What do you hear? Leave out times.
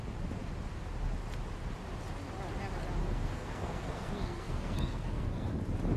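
A tour boat's engine running with a steady low rumble, with wind on the microphone and indistinct passenger voices.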